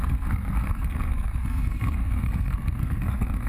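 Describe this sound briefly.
Off-road vehicle engine running steadily on a trail ride, a continuous loud mechanical drone with no clear revving.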